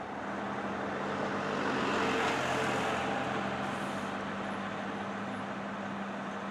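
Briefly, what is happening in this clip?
Fire engine's diesel idling with a steady hum.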